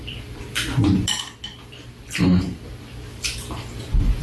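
Metal chopsticks and a spoon clicking and scraping against bowls and a metal tray while eating: a handful of separate clinks about a second apart, with a dull low thump near the end.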